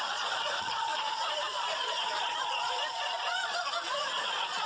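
Sitcom laugh track: an audience laughing together, steady throughout, after a punchline.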